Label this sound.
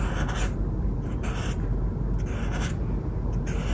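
marker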